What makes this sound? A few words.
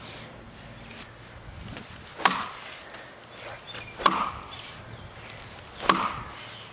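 axe chopping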